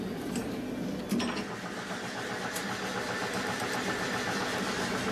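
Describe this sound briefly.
Dynamic crankshaft balancing machine spinning a crank assembly (crankshaft, flywheel and clutch cover) up to speed, a steady mechanical hum that slowly grows louder.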